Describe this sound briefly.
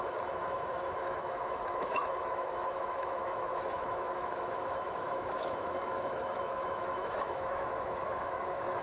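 Rear hub motor of a 2018 Rad Power Bikes RadMini e-bike running under way: a steady whine of several tones, with faint scattered high ticks. The rider hears it as a grinding noise in the back of the hub motor and is not sure whether it is a concern.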